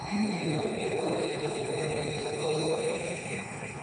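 A woman's long, steady inhalation, the slow Pilates breath taken into the ribs during an exercise, fading out near the end.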